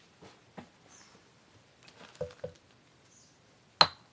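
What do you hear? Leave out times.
Soft rustling of a backpack being handled.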